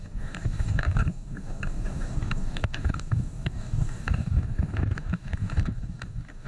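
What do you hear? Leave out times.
Full-suspension mountain bike ridden fast down a rough dirt trail: a steady low rumble of wind and tyres, with the bike rattling and knocking over the bumps.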